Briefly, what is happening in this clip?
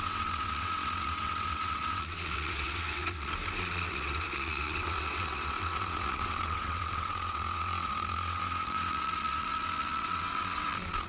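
Formula Vee racing car's air-cooled Volkswagen flat-four engine running hard at racing speed, heard onboard. The note is steady.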